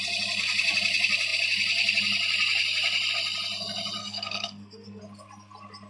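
Electric woodworking machine cutting wood: a steady hiss of the cutter over a low motor hum. The cutting stops abruptly about four and a half seconds in while the motor keeps humming.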